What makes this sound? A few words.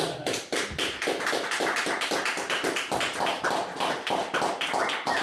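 applause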